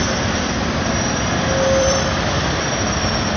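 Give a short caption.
Heavy truck's diesel engine running slowly, with passing cars and road noise.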